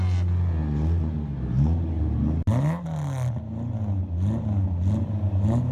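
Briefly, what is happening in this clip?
Historic rally car engines revving at a stage start: one car leaves early on.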